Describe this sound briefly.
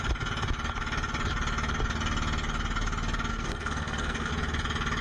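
Small outrigger boat's engine running steadily under way.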